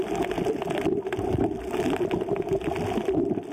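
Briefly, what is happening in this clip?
Underwater sound picked up by an action camera in its waterproof housing while swimming over a coral reef: a steady, muffled water rush with dense faint crackling throughout.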